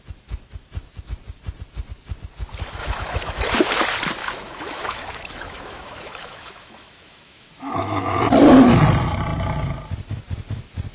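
A lion roar, one long rough roar about two-thirds of the way in and the loudest sound here. Before it come quick soft thumps, about five a second, and a rising and falling rushing noise.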